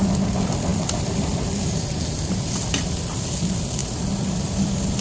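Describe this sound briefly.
Pork sizzling on a Korean barbecue grill plate, a steady crackling hiss of fat frying.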